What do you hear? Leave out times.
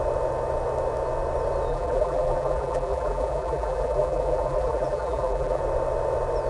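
Steady static hiss with a constant high tone and a low hum, unchanging as the plane flies: the noise of an analog FPV video link's audio channel rather than the plane's motor.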